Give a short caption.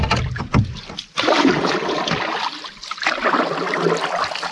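Irregular knocks, bumps and scraping rustles of gear and hands moving about inside a canoe, with thumps against the hull.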